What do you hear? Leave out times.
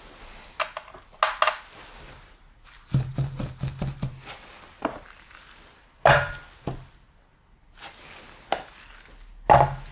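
Frozen baguette halves knocked and slid onto a ceramic plate resting on a kitchen scale: a run of light taps and scrapes.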